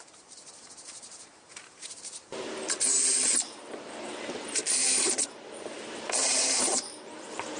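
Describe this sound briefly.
Cordless drill/driver driving screws through a wooden keel strip into a boat hull.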